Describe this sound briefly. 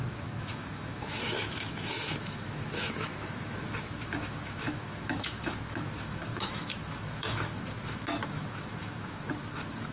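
Wooden chopsticks and a metal spoon stirring rice noodles and knocking against a ceramic bowl. Several short rustling bursts come early.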